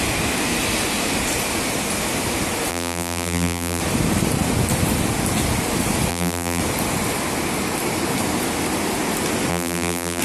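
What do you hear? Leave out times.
Steady outdoor background hiss with no distinct events.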